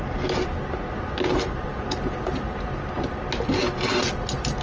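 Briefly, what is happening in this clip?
A blade scraping and slicing through packing tape along the seam of a cardboard shipping box. The scratchy strokes come in short spurts.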